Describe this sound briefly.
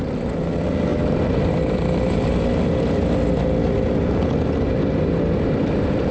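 On-board sound of a racing kart's two-stroke engine at full racing revs, its pitch dropping and climbing again through the corners, with wind noise on the microphone.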